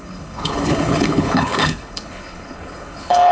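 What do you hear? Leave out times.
Close-up eating sounds.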